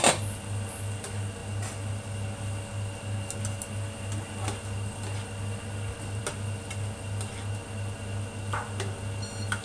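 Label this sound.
induction hob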